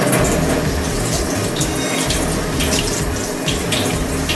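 Water running from a tap into a stainless steel sink, splashing unevenly off a sheet of paper held and turned under the stream to wet it on both sides.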